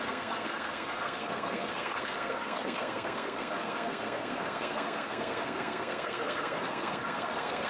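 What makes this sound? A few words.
pouring water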